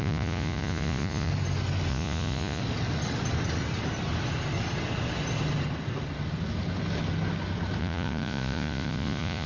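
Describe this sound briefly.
Diesel engines of heavy tandem-axle dump trucks running at low speed as they pass close by and manoeuvre into a gravel lot, the rumble rising and falling with the throttle.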